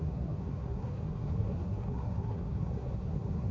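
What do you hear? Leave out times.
Steady road and engine noise of a car cruising at highway speed, heard from inside the cabin as an even low rumble.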